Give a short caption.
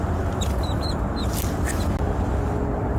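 Eurasian nuthatches and other small wild songbirds calling, many short high chirps coming in quick runs through the whole stretch, over a steady low rumble.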